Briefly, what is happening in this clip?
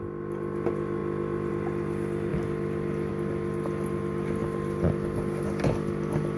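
Steady hum of an aquarium pump, with water bubbling at the tank's surface.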